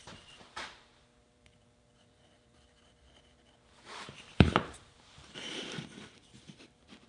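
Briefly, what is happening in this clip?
Wooden picture-frame moulding and a glue bottle handled on a plywood workbench during a frame glue-up.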